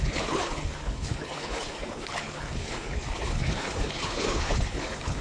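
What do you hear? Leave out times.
Wind rumbling on the microphone in irregular gusts, with footsteps on wet sand and small waves lapping at the shoreline.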